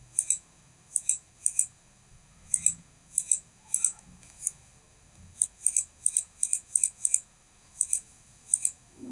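Computer mouse button clicked repeatedly at an uneven pace, often in quick pairs, each click sharp and short.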